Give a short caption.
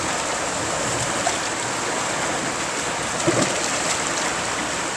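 Shallow river rapid rushing steadily over rocks in white water.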